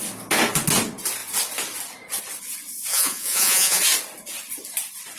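A metal baking tray knocks down onto a glass-ceramic hob about half a second in, with a smaller knock just after, then baking paper crinkling in short rustles as it is handled on the tray.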